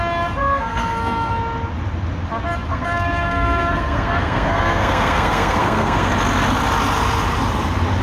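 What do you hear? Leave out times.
A bugle sounding a slow military call in long held notes with short pauses between them.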